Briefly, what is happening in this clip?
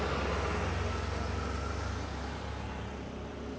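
Distant Airbus A330-300 jet engines running at taxi power: a steady rumble with a faint whine.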